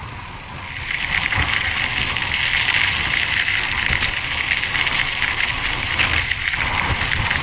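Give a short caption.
Mountain bike tyres rolling over loose gravel.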